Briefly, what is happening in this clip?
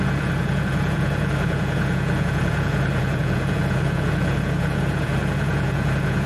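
Tractor engine idling steadily with a low, even hum.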